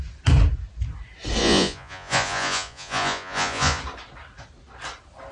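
Several short sniffs and breaths from a person whose eyes are watering, with a few soft knocks and rustles in between.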